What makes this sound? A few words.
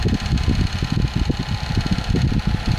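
desk fan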